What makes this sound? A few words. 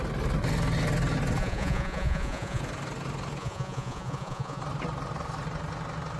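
diesel engine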